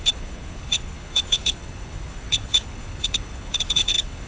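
Steady static hiss from an analogue FPV video receiver's audio channel. Over it come a dozen or more short, high pips at irregular intervals, bunched more closely near the end.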